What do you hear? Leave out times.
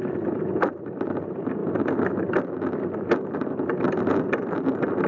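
Wind rushing over the microphone of a phone mounted on a moving bicycle, with the rumble of the ride along the street and frequent small clicks and rattles from the bike.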